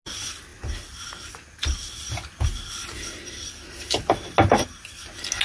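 Wooden rolling pin rolling out soft bread dough on a wooden board: a faint rubbing broken by light knocks and clicks, the sharpest ones near the end.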